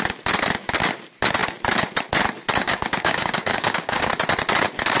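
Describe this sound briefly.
Rifle fire on a range.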